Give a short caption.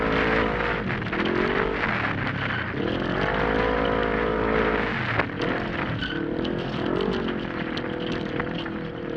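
A 1000 cc side-by-side UTV engine racing flat out, revving up and backing off again and again through the turns, heard from the cockpit. Under it runs a steady rush of wind and brush, with occasional knocks from the rough trail.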